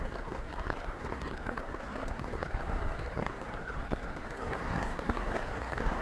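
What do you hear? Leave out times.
Heavy rain falling steadily on a tarp shelter, with single drops ticking.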